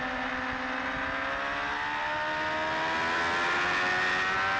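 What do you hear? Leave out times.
Suzuki GSX-R600 K4's inline-four engine under hard riding on track.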